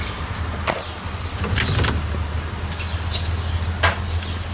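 A sharp click about a second in, then a few faint clicks and taps from hands on metal parts, over a low steady hum and faint bird chirps.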